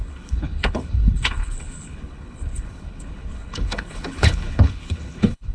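Wind rumbling on the microphone, with a scattering of sharp clicks and knocks from handling a fish and tackle in a boat; the two loudest knocks come about four and a half and five seconds in.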